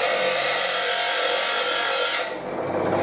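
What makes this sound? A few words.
bench grinder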